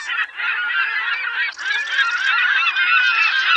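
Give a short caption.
A flock of birds calling together, many overlapping calls at once.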